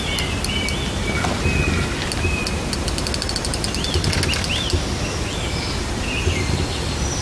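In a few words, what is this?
fishing reel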